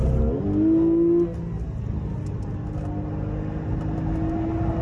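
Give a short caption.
Porsche 911 GTS flat-six heard from inside the cabin on track.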